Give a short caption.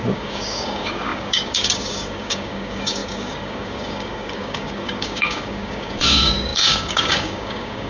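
Hand hammer striking a slot punch driven through a hot steel bar on an anvil, each blow a sharp, ringing metal clang. The blows come in short groups of a few strikes.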